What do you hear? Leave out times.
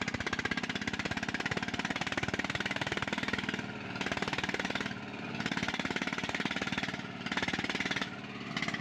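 Single-cylinder diesel engine of a công nông farm cart running steadily with a rapid, knocking chug while it hauls a load of coffee sacks, dipping briefly in level now and then.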